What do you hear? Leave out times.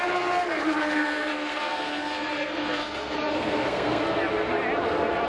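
Vintage Formula 1 race car engines running and revving, their pitch rising and falling in long smooth sweeps, with more than one engine heard at once.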